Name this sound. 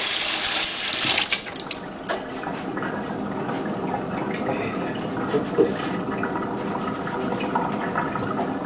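water tap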